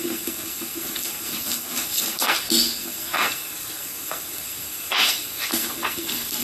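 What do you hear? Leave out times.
Small hand roller spreading iron-on veneer adhesive over wood veneer: a patchy rolling, rubbing sound in two long stretches. A few sharp knocks come in the latter part.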